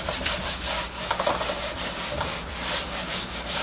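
Whiteboard eraser rubbing back and forth across a whiteboard in quick repeated strokes, wiping off marker writing, with a short knock near the end.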